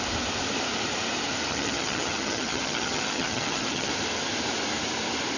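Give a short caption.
Waterfall pouring onto rock: a steady, unbroken rush of falling water.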